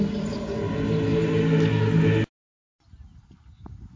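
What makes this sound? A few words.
crowd singing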